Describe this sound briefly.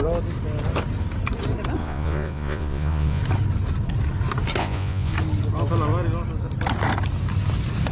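Indistinct voices of people talking close by over a steady low rumble, with scattered clicks and rustles of plastic bags and plush toys being handled.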